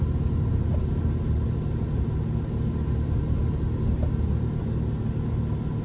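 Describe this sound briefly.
Steady low rumble of a truck driving along a road, heard from inside the cab: engine and road noise running evenly throughout.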